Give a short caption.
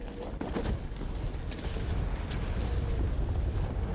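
Onewheel GT electric board riding over a rough dirt trail. Its hub motor gives a thin whine that dips and rises in pitch with speed, over wind rumble on the microphone and scattered knocks as the tire hits bumps.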